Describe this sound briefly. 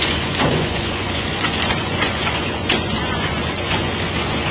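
On-deck ambience of a fishing vessel at sea: a steady rain-like hiss of wind and water with a low steady hum under it and scattered light clicks.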